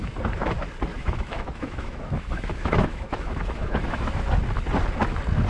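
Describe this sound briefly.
Wind buffeting the microphone over a steady rumble of tyres on a rough dirt trail, with scattered short knocks and rattles from the ride over roots and rocks.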